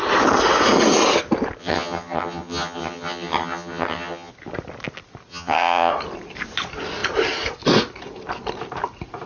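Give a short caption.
Close-miked eating: a person slurping spicy carbonara instant noodles in several long slurps, about five in all, with wet chewing and mouth clicks between them.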